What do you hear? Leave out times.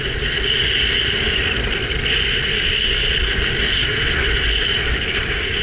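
The camera-wearer's own edges hissing and scraping over packed snow while riding steadily down a groomed run, with wind on the microphone.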